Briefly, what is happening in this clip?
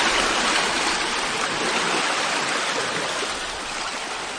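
Small sea waves washing onto a pebble shore.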